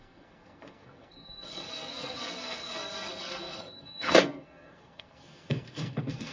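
DeWalt cordless driver running for about two seconds with a steady high whine as it drives a screw into a cabinet hinge. A single sharp, loud click follows, then a few dull knocks near the end.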